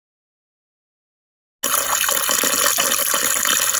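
Silence, then from about two seconds in, water running steadily from a pipe into a cattle stock tank.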